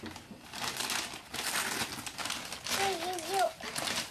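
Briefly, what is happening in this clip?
Gift-wrapping paper being torn and crinkled off a large cardboard box by small hands, in repeated rustling, ripping bursts.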